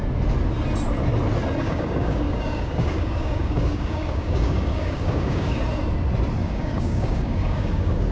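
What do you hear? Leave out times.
Intermodal freight train of double-stack container and trailer cars rolling past: a steady, loud rumble of steel wheels on rail, with short high squeals and the odd sharp clank.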